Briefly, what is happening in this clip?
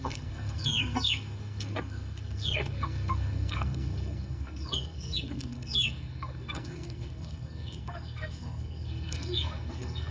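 Hens and a rooster pecking corn kernels from a bare hand: many quick sharp pecking clicks, with soft clucks and short high calls.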